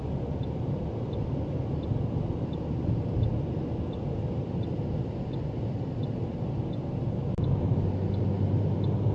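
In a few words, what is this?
car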